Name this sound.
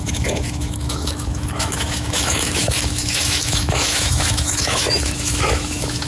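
dog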